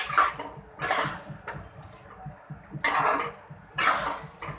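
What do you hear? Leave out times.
Metal spatula scraping and knocking against a metal pan as fried okra is stirred into a thick masala gravy.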